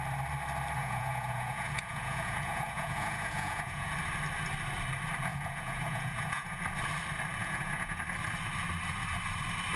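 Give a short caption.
Pro Stock dirt-track stock car's engine running on track, loud and steady, recorded by a camera mounted on the car.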